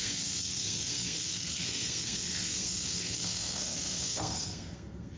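Kitchen tap running steadily into the sink as sticky hands are rinsed under it; the water is shut off near the end.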